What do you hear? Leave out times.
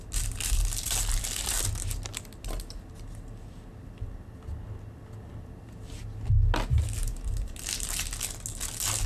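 Foil wrappers of baseball card packs being torn open and crinkled, two packs in turn.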